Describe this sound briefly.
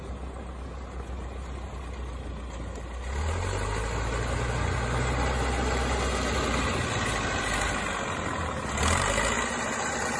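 An old wheel loader's diesel engine runs under load.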